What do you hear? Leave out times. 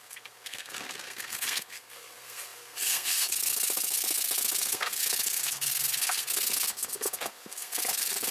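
Sandpaper rasping back and forth over the rigid plastic of a repaired 1966 Chrysler Newport steering wheel, hand sanding in a string of short clips separated by brief silent gaps.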